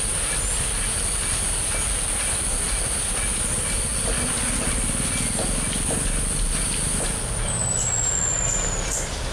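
Outdoor ambience: a steady, high-pitched insect drone that slides down in pitch and stops a little before the end, with faint scattered bird calls and clicks.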